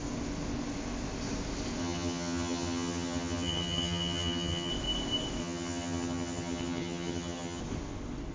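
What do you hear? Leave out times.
Bangkok BTS Skytrain car standing at a station: a steady electrical hum from the train's equipment, with a few light clicks.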